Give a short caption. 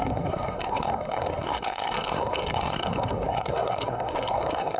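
Road noise and frequent sharp rattling from a ride along a rough unpaved dirt lane, the mounted camera jolting over the bumps.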